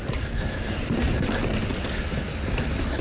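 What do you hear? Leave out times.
Mountain bike rolling over a rocky dirt trail: a steady rumble of tyres and wind on the microphone, with several short knocks and rattles as the bike hits bumps.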